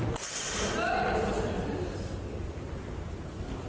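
One sharp crack from a messer strike in a sparring bout, about a third of a second in, trailed by a short bright hiss; voices follow.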